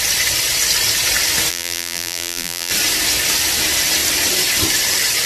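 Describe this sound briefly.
Breaded chicken legs deep-frying in oil in a cast-iron skillet: a steady sizzle of bubbling oil.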